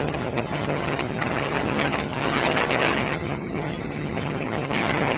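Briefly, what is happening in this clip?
Mil Mi-17 transport helicopter hovering low overhead: a loud, steady rush of rotor and turbine noise, with rotor downwash buffeting the microphone.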